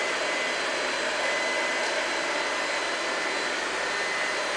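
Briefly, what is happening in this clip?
LL-283 (Q5) robot vacuum cleaner running steadily, its suction fan giving a constant rushing hum with a steady high whine as it cleans a tiled floor.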